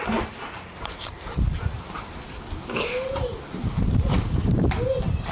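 Yellow Labrador retriever whining twice, short rising-and-falling whines about halfway through and near the end, over low rumbling noise.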